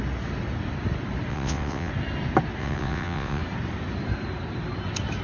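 Scissors snipping moss rose stems into cuttings: a few sharp, short clicks, about a second and a half, two and a half and five seconds in, over a steady low background rumble.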